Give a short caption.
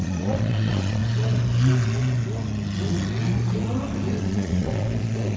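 Lamborghini Aventador SV's V12 idling steadily.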